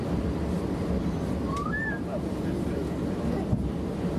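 Steady low rumble of a train running slowly over siding track, heard from inside the carriage.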